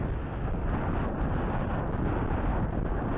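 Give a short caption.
Loud, steady wind rumble buffeting the microphone of a camera riding on a moving road bicycle.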